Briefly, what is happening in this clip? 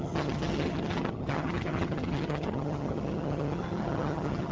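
Low, steady rumble of wind and tyre noise from a golf cart riding along a paved cart path, with a few faint ticks.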